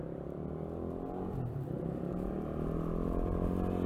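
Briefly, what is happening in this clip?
A motor vehicle passing close by on the street.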